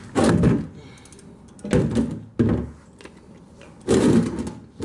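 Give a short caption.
Hand tools clanking and knocking against the underside of a car as a wrench is worked loose at the oil drain point during an oil change: irregular metal knocks, clicks and short scrapes.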